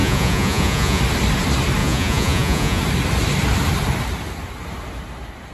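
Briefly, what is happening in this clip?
N700S Shinkansen bullet train passing through a station at speed without stopping: a loud, steady rush of air and running noise.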